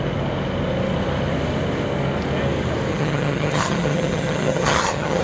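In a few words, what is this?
motorcycle engine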